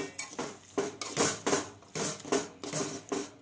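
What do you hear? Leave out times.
A metal spoon knocks and scrapes against a metal pot in a quick run of sharp clatters while stirring thick bitter gourd masala.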